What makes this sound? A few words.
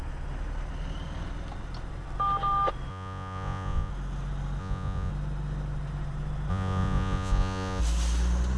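truck engine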